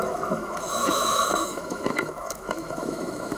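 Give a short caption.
Scuba diver breathing through a regulator underwater.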